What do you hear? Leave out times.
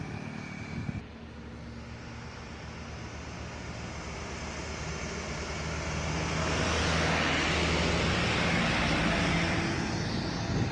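Heavily loaded trucks' engines pulling up a steep grade.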